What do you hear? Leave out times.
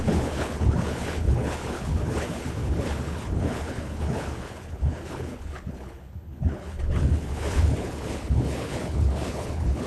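Floodwater rushing and churning through a grated drain chamber, a steady loud wash of water, with wind buffeting the microphone.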